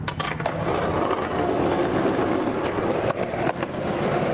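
Skateboard wheels rolling on concrete, a steady rolling rumble, with a few sharp clacks of the board near the start and again about three and a half seconds in.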